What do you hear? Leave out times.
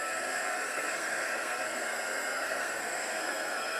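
Handheld heat gun blowing steadily over freshly poured epoxy resin to pop surface bubbles: a continuous rush of air with a thin, steady motor whine.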